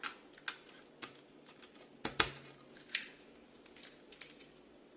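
Light, irregular clicks and taps of the plastic parts of a Beyblade launcher being handled and fitted together, the loudest click about halfway through.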